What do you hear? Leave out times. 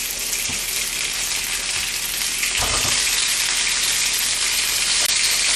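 Slices of Spam sizzling in a dry frying pan, frying in their own fat with no oil added.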